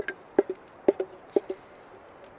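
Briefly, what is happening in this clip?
Wooden spoon knocking and scraping against a metal cooking pot while macaroni is scraped out into cheese sauce.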